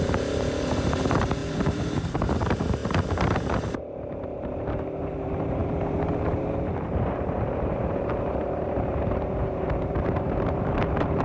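Bajaj Pulsar RS200's single-cylinder engine running steadily at cruising speed, heard from the saddle, with wind noise on the microphone. The sound changes abruptly about four seconds in, the high hiss dropping away.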